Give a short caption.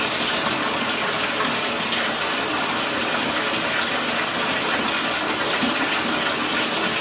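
Water running steadily from the bathtub tap into the tub: a constant, even gushing.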